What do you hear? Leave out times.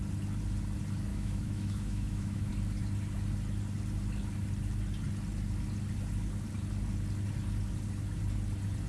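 Aquarium filter pump humming steadily, with water pouring and trickling.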